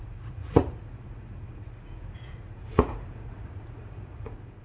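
A knife chopping on a cutting board: two sharp chops about two seconds apart, over a steady low hum.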